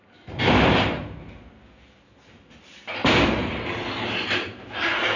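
A large sheet of paper being lifted and shaken: a sudden loud flap about half a second in, then another near the middle that runs on as a crackling rustle.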